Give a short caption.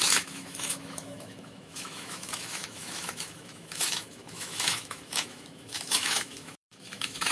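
Leafy greens being cut finely by hand, held over a steel wok.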